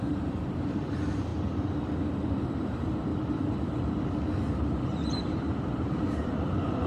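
Steady low rumble of outdoor urban background noise, like distant traffic, with no distinct events.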